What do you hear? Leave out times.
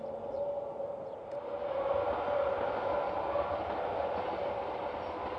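Rhaetian Railway electric locomotive and red passenger coaches on the metre-gauge Albula line.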